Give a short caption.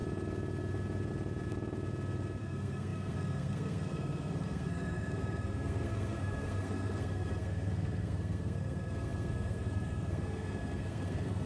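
Tour helicopter in flight, heard from inside the cabin: a loud, steady rotor and engine drone with a constant high whine over it.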